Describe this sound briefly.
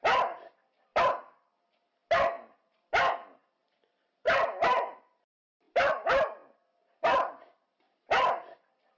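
A dog howling and barking.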